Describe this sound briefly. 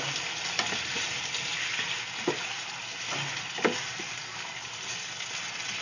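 Raw pork cubes frying in oil in a pan with garlic and onion, a steady sizzle. A wooden spatula stirs them, knocking and scraping against the pan at irregular moments.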